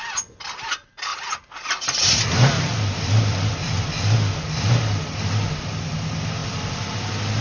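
Car engine cranking in a few short bursts, catching about two seconds in, then idling with a low, uneven throb.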